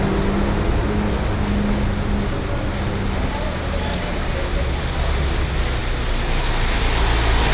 Walking in the alley, Old shopping street, Traffic sound, raindrop sound